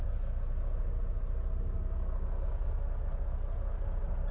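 Volvo semi-truck's diesel engine running with a steady low rumble, heard from inside the cab as the truck rolls slowly forward.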